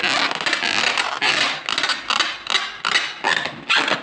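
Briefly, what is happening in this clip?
Fingers rubbing and squeezing a latex balloon, a fast run of squeaky, crackly rubbing noises.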